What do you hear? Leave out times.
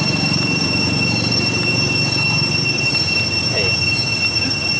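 Insects calling in a steady, high ringing drone of several tones.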